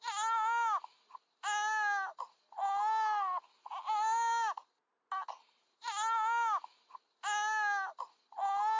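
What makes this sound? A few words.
baby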